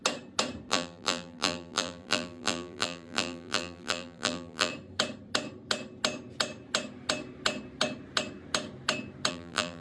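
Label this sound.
hammer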